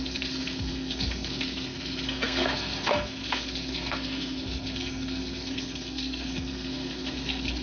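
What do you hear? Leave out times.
Melted butter sizzling in a pan as flour is stirred in to start a roux for a cheese sauce.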